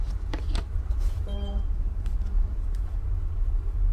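A soft bread roll filled with pumpkin and cheese is torn open by hand, giving faint soft rustling and tearing over a steady low rumble. A brief pitched tone comes about one and a half seconds in.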